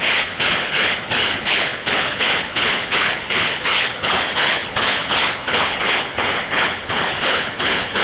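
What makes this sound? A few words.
locomotive air pump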